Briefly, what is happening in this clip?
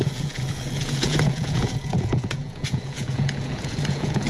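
Mountain bike rolling along a dirt singletrack: tyre noise over dirt and leaves with frequent knocks and rattles from bumps, under a steady low hum.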